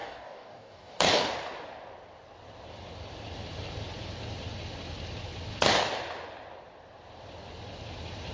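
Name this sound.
pistol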